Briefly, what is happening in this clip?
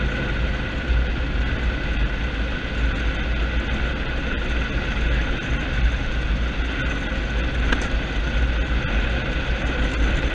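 Engineless soapbox cart on a go-kart chassis rolling downhill on a concrete road: steady tyre and rolling noise with wind buffeting the microphone.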